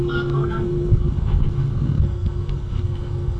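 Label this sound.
wind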